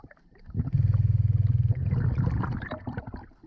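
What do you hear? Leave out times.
A diver breathing through the BLU3 NEMO hose-fed regulator underwater.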